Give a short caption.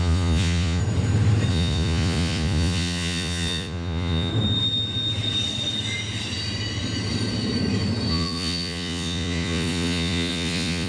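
Norfolk Southern intermodal freight cars rolling past at close range, a continuous rumble of wheels on rail with high squealing from the wheels that comes and goes.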